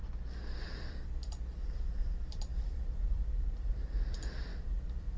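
A few sharp computer mouse clicks, about four spread over a few seconds, the first the loudest, over a low steady hum.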